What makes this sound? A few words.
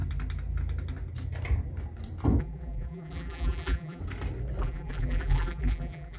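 spoon stirring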